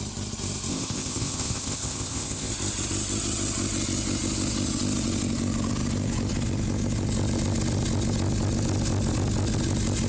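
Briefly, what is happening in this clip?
Yamaha Thundercat's 600 cc inline-four running through a Scorpion silencer with its baffle removed.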